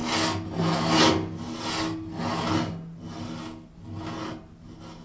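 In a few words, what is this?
scraping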